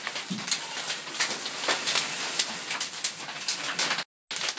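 Live training fire burning, a steady rushing noise with dense crackling. The sound cuts out completely for a moment near the end.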